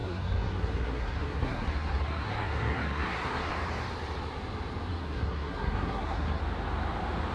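A flatbed tow truck driving past in street traffic: engine running and tyre noise, swelling about two and a half seconds in as it goes by.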